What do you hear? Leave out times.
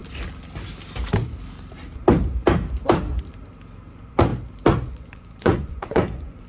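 A run of sharp wooden knocks and thuds as a straw-insulated pallet wall panel is knocked and pushed into place in its timber frame. A few soft knocks come first.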